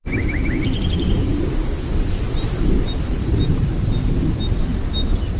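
Low, uneven rumble of wind on the microphone, with small birds chirping: a quick run of falling chirps just as the sound cuts in, then scattered thin high notes.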